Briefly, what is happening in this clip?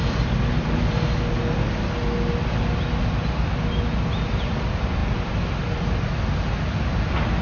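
Excavator's diesel engine running steadily, with a faint steady whine and a few sharp knocks.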